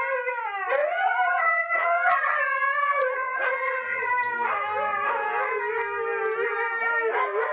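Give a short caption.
Several husky sled dogs howling together in greeting, their overlapping voices wavering up and down in pitch without a break.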